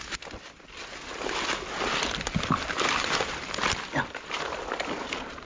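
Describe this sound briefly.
Footsteps crunching through dry leaf litter, twigs and brush, with irregular rustling and crackling.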